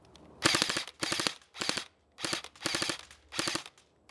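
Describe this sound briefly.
JG MP5 SD5 airsoft electric gun (AEG) firing short full-auto bursts, its gearbox cycling rapidly.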